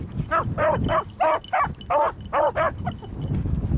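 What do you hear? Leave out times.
A pack of beagles baying in quick, choppy yelps on a rabbit's scent.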